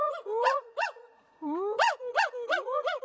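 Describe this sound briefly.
Gibbon calling.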